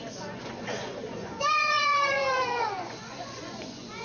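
Low chatter of a crowd of children and adults. About one and a half seconds in comes a child's loud, high-pitched, drawn-out call that slides slowly down in pitch over more than a second.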